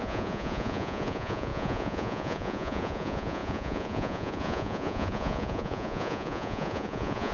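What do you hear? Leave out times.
Inside the cabin of a Pro3 BMW E30 race car, its straight-six engine pulls hard under acceleration.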